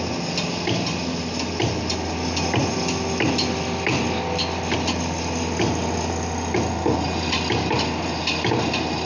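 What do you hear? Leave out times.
Construction-site din.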